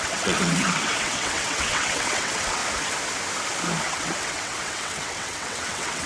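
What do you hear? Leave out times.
Steady moderate rain falling, a continuous hiss.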